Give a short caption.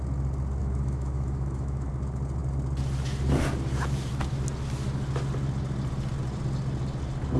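A steady low hum.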